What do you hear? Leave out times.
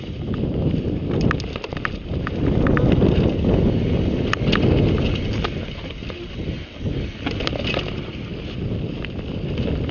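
Mountain bike riding fast down dirt singletrack: tyres rumbling over the trail and wind buffeting the microphone.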